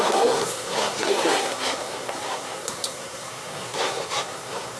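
Rustling and rubbing of handling noise as someone moves close to the microphone, with two quick sharp clicks about three seconds in.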